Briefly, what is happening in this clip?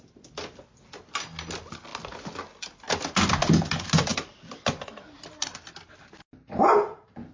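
A dog barking.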